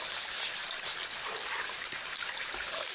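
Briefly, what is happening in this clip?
Someone eating chicken and sipping soup from a spoon: scattered small clicks and slurps over a steady high-pitched hiss.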